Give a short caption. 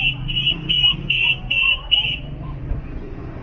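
Vehicle anti-theft alarm going off and cycling through its tones: a rising-and-falling wail.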